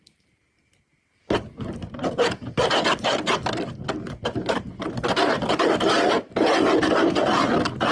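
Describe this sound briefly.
Mixing tool scraping and smearing thickening slime across a hard tabletop: a few short strokes.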